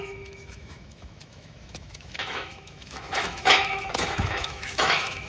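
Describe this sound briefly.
Galvanised steel farm gate clanging and rattling.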